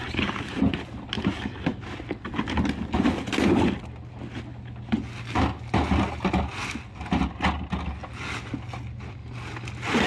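Lightweight aluminium work platform being unfolded by hand: irregular clicks and clacks from its hinged frame and legs, with plastic wrapping crinkling and a louder stretch of rustling near the end.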